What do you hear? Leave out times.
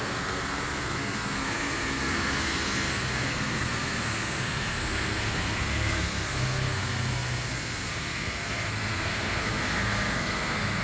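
Steady distant rushing drone of an IndiGo Airbus A320-family jet's engines at low power as it taxis along the runway.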